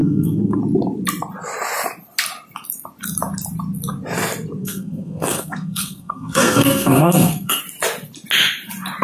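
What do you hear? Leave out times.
Eating sounds from a man sipping from a large steel spoon: repeated sharp lip-smacking clicks and chewing.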